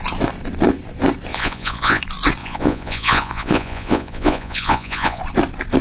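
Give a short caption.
Hard ice cubes being bitten and chewed, close-miked.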